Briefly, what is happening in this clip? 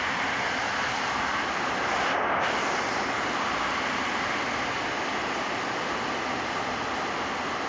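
Heavy rain falling steadily, pattering on corrugated metal roofing.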